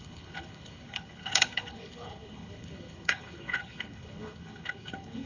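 Scattered light metallic clicks and taps of motorcycle clutch parts being handled and worked loose inside an open clutch housing, with a quick cluster of sharper clicks about one and a half seconds in.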